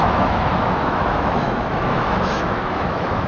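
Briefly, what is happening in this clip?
Wind buffeting the microphone in uneven gusts over a steady wash of passing road traffic.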